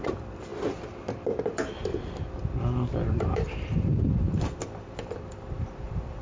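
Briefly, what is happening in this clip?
Hand scraper scraping the remains of an old decal off a 15 HP Johnson outboard's engine cover, in many short rasping strokes with scattered clicks.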